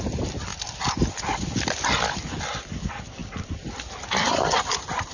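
Two Dogo Argentinos play-fighting: dog growls mixed with the scuffling and knocking of their paws on dry grass.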